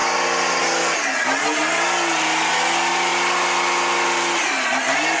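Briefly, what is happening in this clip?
Truck engine running hard under load, its pitch sagging and climbing back again and again as the mud-bogged truck is pushed.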